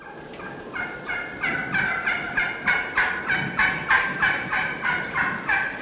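Wild turkey calling: a long, even series of short pitched calls, about three a second, growing louder over the first second or two and fading near the end.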